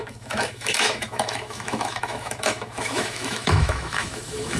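Cardboard diamond-painting kit box being opened and its contents handled: a string of sharp clicks and snaps with rustling between, and a heavier thump about three-quarters of the way through.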